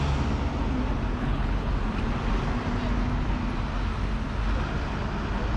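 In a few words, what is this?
bus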